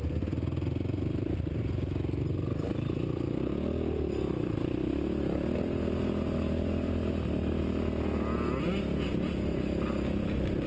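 Sport quad's single-cylinder four-stroke engine running under way on a dirt trail, its note rising and falling as the throttle is worked.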